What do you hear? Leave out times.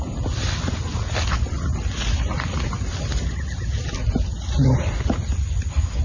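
Footsteps and brushing through tall grass and scrub.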